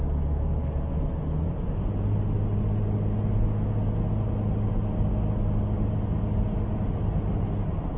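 Car driving on a highway heard from inside the cabin: steady low engine hum and tyre-road noise, the engine note shifting a little higher about one and a half seconds in.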